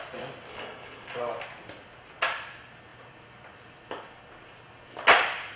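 Sharp clacks of a blower door's metal frame sections being handled and fitted together, a few separate knocks, the loudest near the end.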